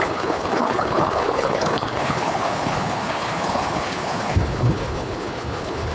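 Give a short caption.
Steady rain hiss.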